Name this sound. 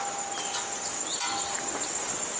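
insect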